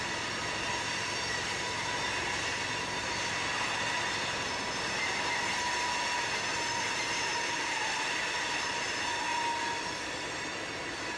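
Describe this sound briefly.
Loaded coal train's wheel flanges squealing on a curve.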